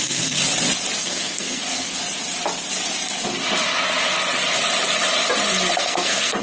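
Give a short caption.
Eggs sizzling in hot oil as they are scrambled, with soft scrapes and taps from a silicone spatula against a nonstick wok.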